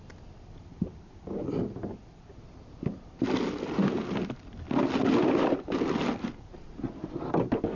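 Handling of a white foam fish cooler: two bursts of rustling as a speckled trout goes into it, then a few short knocks as the foam lid is fitted back on near the end.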